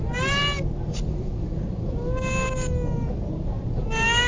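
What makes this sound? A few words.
cat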